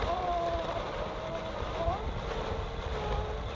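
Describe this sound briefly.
Brushless electric motor whining under load as it drives an ATV tire through a chain on gravel, its pitch wavering and slowly sagging; the tire grips, but the racer has too much friction to get going.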